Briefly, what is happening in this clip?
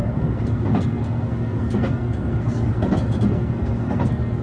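Cabin noise inside a JR Shikoku 2700 series diesel railcar under way: a steady low drone from the diesel engine and the running of the wheels on the rails, with scattered light clicks.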